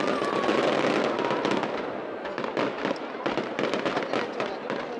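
Aerial fireworks going off in a dense run of sharp pops and bangs, with a whistling tone in the first couple of seconds.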